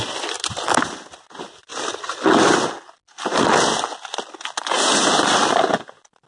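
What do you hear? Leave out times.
Grass and leaves crackling and rustling close to the microphone in four or five bursts as plants are pushed aside.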